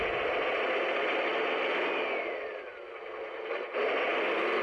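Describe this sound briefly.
Electric drive motors and gearboxes of radio-controlled construction models whining and running.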